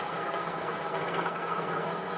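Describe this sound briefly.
Bench drill press running steadily with an even motor hum while its bit drills out the crimped die-cast metal rivet of a toy car's base.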